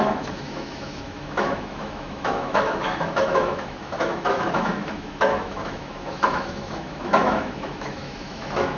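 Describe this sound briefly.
Meccano ball-lift mechanism running, with ping pong balls clicking and clattering against its metal strips and Archimedes screw.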